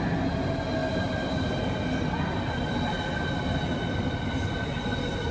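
Southeastern Class 395 high-speed electric multiple unit running past along the platform: a steady rumble of wheels on rail under a high electric whine of several tones that slowly drop in pitch.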